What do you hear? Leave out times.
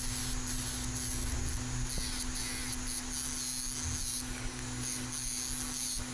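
Small handheld rotary tool with a thin cutting disc running at a steady pitch as it cuts through the thin metal shield cage on a phone logic board. High scratching hiss comes and goes as the disc bites into the metal.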